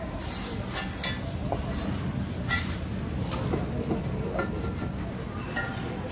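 Metal clinks, knocks and scrapes of a steel cage wheel being handled and fitted on a power weeder's axle: a handful of separate sharp strikes, a few of them ringing briefly.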